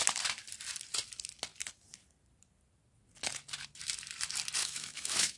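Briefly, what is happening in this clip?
Small clear plastic sachets of diamond painting drills crinkling as they are handled, in several bursts with short pauses between them.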